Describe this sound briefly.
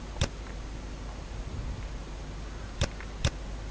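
Six sharp computer mouse button clicks.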